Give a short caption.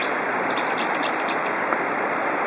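Small birds chirping.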